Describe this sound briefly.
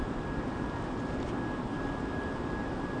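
Steady mechanical drone with a constant low hum and a faint high whine, like a running engine or motor.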